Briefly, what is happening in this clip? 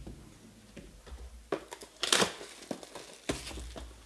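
Cardboard trading-card box and its paper inner wrapping being torn and peeled open by hand: scattered quiet clicks and crinkles.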